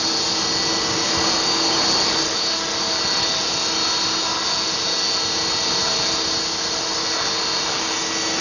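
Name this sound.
RC helicopter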